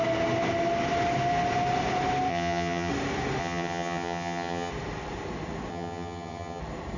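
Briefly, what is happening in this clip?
Great Western Railway Class 387 electric multiple unit pulling away along the platform.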